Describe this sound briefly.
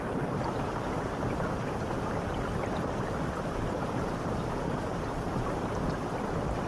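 Handheld shower head running, spraying a steady stream of water onto a shower tray: an even, unbroken rush of falling water.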